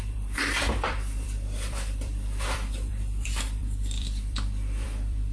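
Small handling noises: a few short, sharp clicks and rustles spaced out over several seconds, the loudest about half a second in, over a low steady hum.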